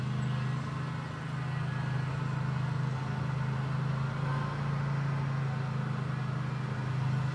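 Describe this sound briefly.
Lawn mower engine running at a steady speed, an even low drone.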